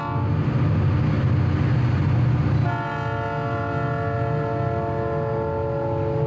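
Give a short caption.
Diesel locomotive air horn sounding three long, steady chord blasts over the low rumble of a passing train.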